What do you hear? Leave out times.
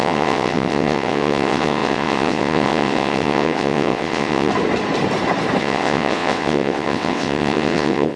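Electric multiple unit (EMU) suburban train passing close by, a continuous rumble and clatter of its wheels over the rail joints.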